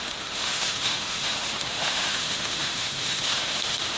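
Dry rice pouring steadily from a bag into a plastic Vitamix blender jar: a continuous hiss of falling grains, with a few light clicks near the end.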